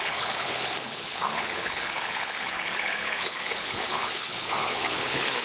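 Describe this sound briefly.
Scratchy rustling and scraping of a long-handled garden tool worked over the ground, with scattered small knocks.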